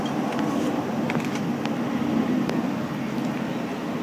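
Light clicks and handling noise from a FrSky Taranis RC radio transmitter being handled and set down, with one sharper click a little past halfway, over a steady background hiss.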